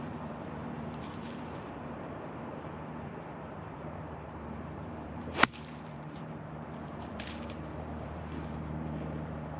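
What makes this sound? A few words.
golf club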